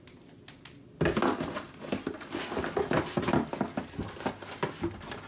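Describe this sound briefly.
Handling sounds as items are taken out of a cardboard wine box and used: rustling, scrapes and taps in short bursts.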